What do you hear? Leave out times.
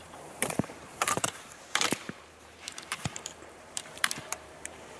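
Slalom skis scraping on hard-packed snow, with irregular sharp clacks as the racers knock the slalom gate poles aside.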